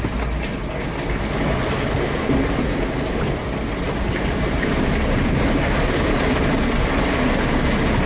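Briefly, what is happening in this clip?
Jeep Wrangler driving slowly through standing water.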